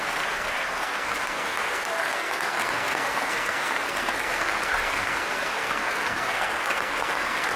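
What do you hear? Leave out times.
Audience applauding steadily: dense, even clapping from a large crowd.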